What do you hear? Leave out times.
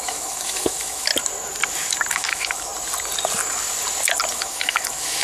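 Pearls clicking against one another as they are picked out of an opened freshwater mussel and dropped into a palm.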